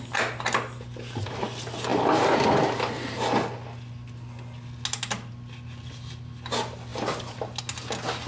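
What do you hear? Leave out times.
A 3/8-inch drive ratchet clicking in short runs as a socket snugs up an oil pressure switch in the engine block.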